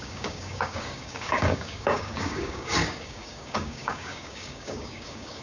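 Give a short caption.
Kitchen knife cutting pork on a plastic cutting board: a series of irregular knocks as the blade strikes the board.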